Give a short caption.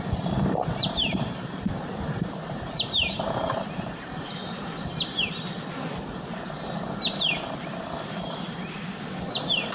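Outdoor natural ambience.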